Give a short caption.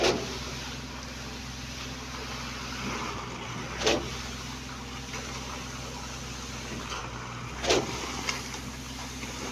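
Concrete pump's engine running steadily.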